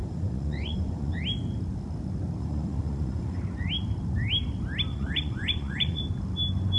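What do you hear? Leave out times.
Songbirds singing faintly: runs of short rising whistled notes that speed up into quick series.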